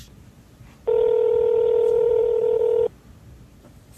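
Telephone ringback tone heard over the phone line: one steady ring about two seconds long, starting about a second in. It means the call is ringing at the other end and has not yet been answered.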